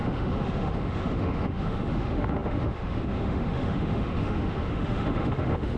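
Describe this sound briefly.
Loud, steady rush of wind buffeting the microphone of a road cyclist's point-of-view camera on a fast downhill, with the road bike's tyres running on asphalt underneath.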